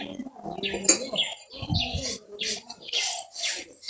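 Birds chirping in quick succession, short high chirps several times a second over lower calls.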